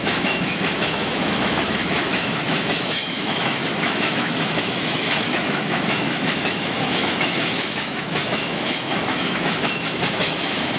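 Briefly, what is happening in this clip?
Freight train of loaded container flatcars rolling past, its wheels clicking over the rail joints in a steady clickety-clack.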